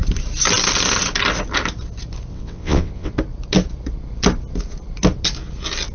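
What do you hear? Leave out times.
A deck of tarot cards being shuffled.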